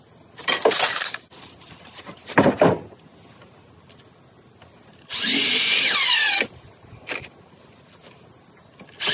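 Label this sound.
cordless drill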